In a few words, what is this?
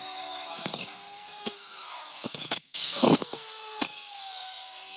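angle grinder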